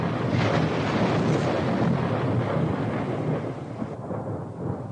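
Ocean surf: a steady rush and rumble of waves breaking, swelling a couple of times and cutting off suddenly near the end.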